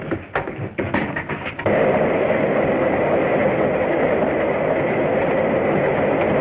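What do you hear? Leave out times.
Rapid, irregular clicking and tapping, broken by two long stretches of steady rolling rail noise from a runaway boxcar running on the track.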